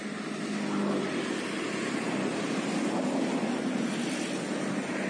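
Steady rush of road traffic passing, swelling slightly now and then.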